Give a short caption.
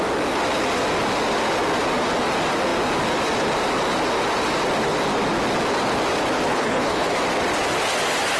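Single jet engine of an F-35C on the carrier's catapult, run up to full power.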